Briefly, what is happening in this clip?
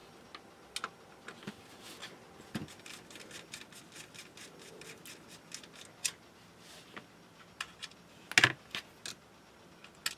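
Scattered sharp clicks and taps of an opened set-top box's metal case being handled and taken apart, with small screws and tools set down on the mat.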